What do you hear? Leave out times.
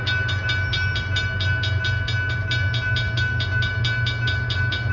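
Cars pass on the road over a steady low rumble.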